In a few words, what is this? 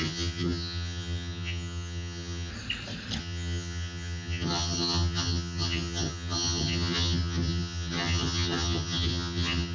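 concrete block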